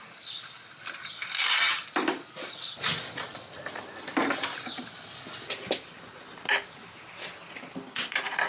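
Scattered clicks, knocks and a brief rustle of hose fittings and the coolant vacuum refill kit's cap adapter being disconnected and handled, with a quick run of clicks near the end.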